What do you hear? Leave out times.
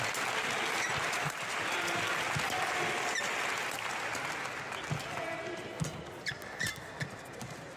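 Badminton rally.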